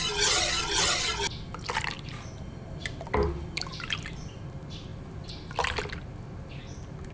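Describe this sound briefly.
Wire whisk stirring a thin milky pudding mixture in a metal pot, clicking rapidly against the pot's sides in runs, with the liquid sloshing.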